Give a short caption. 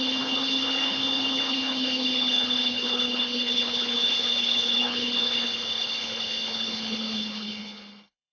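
70 mm electric ducted fan of a Freewing F-16 model jet running at steady throttle, with a Nerf whistle fitted in its duct. It makes a loud rushing whine with two high steady whistling tones and a lower tone that slowly sinks in pitch.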